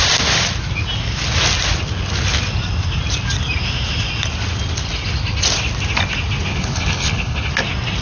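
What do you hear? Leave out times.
Grass and plastic litter rustling and crackling as a hand pushes through them close to the microphone.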